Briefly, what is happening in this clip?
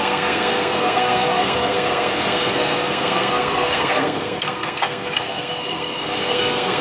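Large-format CNC jigsaw's reciprocating blade sawing through thick wooden boards.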